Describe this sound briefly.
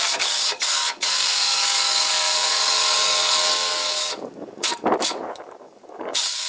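A power tool driving the centre screw of a gear puller to pull the cam timing gear off a Ford 4.9-litre inline-six, running with a whine in two long bursts.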